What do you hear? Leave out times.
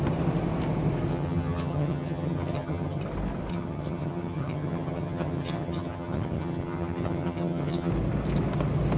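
Peterbilt semi-truck's diesel engine running at highway speed, heard inside the cab with steady road and tyre noise.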